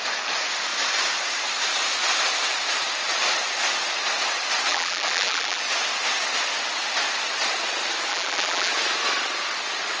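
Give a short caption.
Steady rushing water noise on a flooded street, swelling now and then with the splash of motorbikes and cars ploughing through the floodwater.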